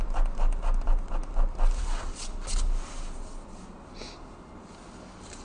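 A sharp blade scraping dried paint off paper in quick, even strokes, about five a second, then a few lighter separate scrapes in the second half. This is paint being removed to soften an edge.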